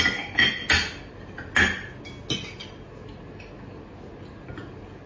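Glass bowls, a china plate and a metal spoon clinking together as dishes are handled, about five sharp clinks with a short ring in the first three seconds.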